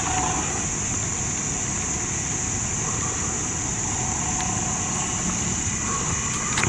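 Steady high-pitched drone of summer insects in the woods, unbroken throughout.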